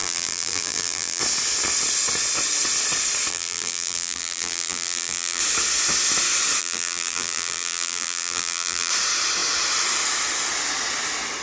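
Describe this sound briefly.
A Vesuvius cone fountain firework burning.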